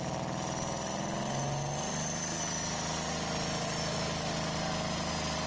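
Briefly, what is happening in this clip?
Old diesel truck engine working hard under full load as it drags a tractor-pulling sled.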